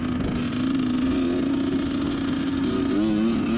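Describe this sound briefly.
1997 Kawasaki KX100's two-stroke engine, fitted with a Pro Circuit pipe and silencer, running under the rider at a fairly steady part throttle.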